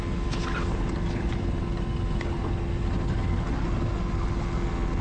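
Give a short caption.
Steady low rumble and hum of a boat motor running, with a few light clicks.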